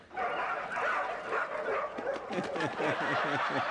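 Several puppies yapping and barking together, starting suddenly about a third of a second in, with a man chuckling over them near the end.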